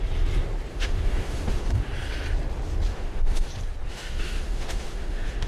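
Footsteps on a dirt woodland path, with short crunches and leaves and plants rustling against legs, under a low steady rumble on the microphone.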